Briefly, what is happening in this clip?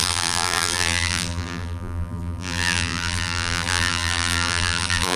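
A VEX competition robot's motors and intake rollers whirring as it drives across the field and works at a goal tower.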